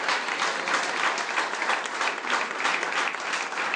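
A group of people applauding: many hands clapping together in a dense, steady patter.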